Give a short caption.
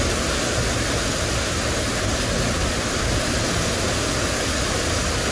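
Heavy rain pouring down in a dense, steady hiss.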